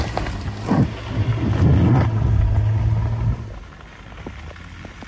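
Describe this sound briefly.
Jeep Grand Cherokee engine running under throttle as it pushes along the trail.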